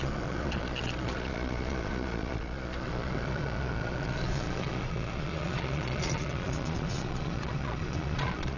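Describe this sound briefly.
VW T4 Transporter's 2.5 TDI five-cylinder diesel engine running steadily, heard from inside the cab.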